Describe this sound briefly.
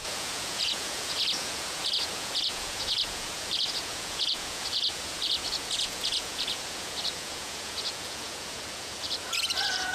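Nesting swallows chirping at a nest box.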